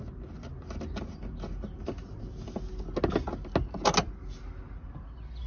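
Hand screwdriver working the screws of a metal heater-valve bracket: light metallic clicks and taps, with a few sharper knocks about three to four seconds in.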